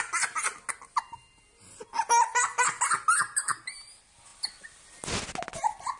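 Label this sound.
child laughter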